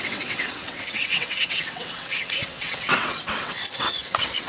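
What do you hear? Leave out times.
Insects chirping steadily in an even, rapid high pulse, with irregular rustling of long grass and small knocks as cats dash and pounce through it.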